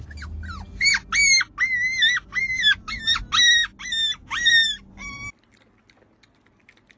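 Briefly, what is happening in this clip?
A husky-type puppy giving a rapid run of about a dozen short, high-pitched yips and whines over a low car rumble. After it cuts off suddenly, a small dog's tongue gives faint, scattered lapping clicks at a drink.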